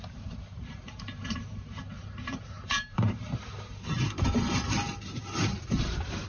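Knocks and scraping as a ceramic toilet pan is handled and shifted. There are two sharp knocks about two and a half seconds in, then irregular rubbing and scraping.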